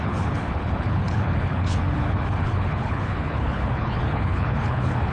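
Steady outdoor traffic rumble: a low, even background noise of vehicles.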